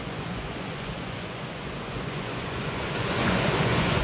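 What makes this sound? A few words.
ocean waves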